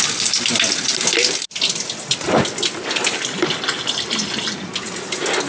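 Spring water pouring from a fountain spout, a steady trickle with sharp splashes and drips. It breaks off for an instant about two seconds in, then runs on a little quieter.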